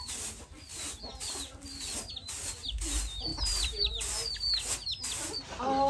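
Chicks peeping over and over in short, high, falling chirps, with a hen clucking low beneath them.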